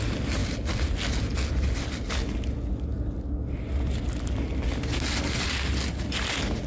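Rustling and crunching of dry grass and fallen leaves underfoot, a string of short crackles that eases off briefly midway and is loudest near the end.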